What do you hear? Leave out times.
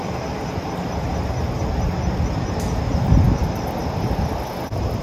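Strong wind buffeting the microphone, a steady low rumble.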